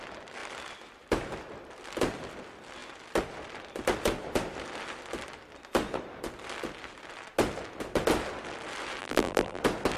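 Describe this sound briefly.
Many fireworks and firecrackers going off at once.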